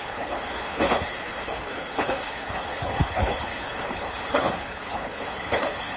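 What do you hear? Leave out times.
KiHa 100 diesel railcar running at speed, heard from inside the cab: a steady rumble with frequent sharp clicks and knocks from the wheels on the track.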